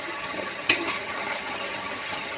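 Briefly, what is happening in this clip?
Pieces of fried chicken sizzling in hot masala in a large kadhai, a steady frying hiss.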